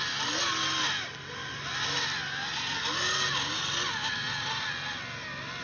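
Radio-controlled Nissan dump truck driving over dirt: its motor and gearbox whine, the pitch rising and falling with the throttle over a steady low hum.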